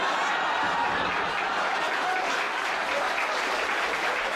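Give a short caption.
Live audience applauding steadily in response to a joke's punchline.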